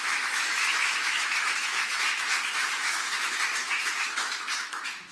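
An audience applauding: dense, steady clapping from many hands that thins out and dies away near the end.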